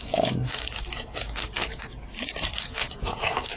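Clear plastic wrapping crinkling and crackling as it is handled, a rapid, irregular run of small crackles.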